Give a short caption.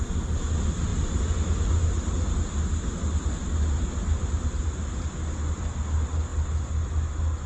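Honey bee swarm buzzing in flight.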